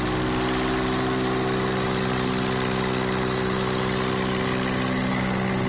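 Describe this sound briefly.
Parajet paramotor's rotary engine running on the ground run-up, its propeller spinning.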